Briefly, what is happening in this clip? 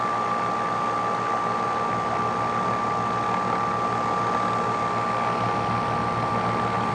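Outdoor air-conditioning condensing unit running: a steady machine hum with a clear, even high tone over a lower drone.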